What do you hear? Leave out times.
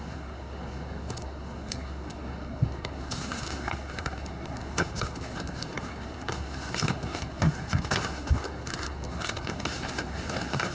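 Kraft-paper padded mailer being handled and pressed flat.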